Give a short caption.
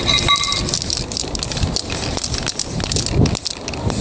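An aerosol spray paint can hissing, with paper rustling and crackling as it is pressed onto the wet paint and peeled off the canvas.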